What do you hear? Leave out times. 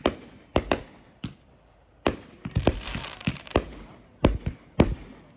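Aerial fireworks going off overhead in quick succession.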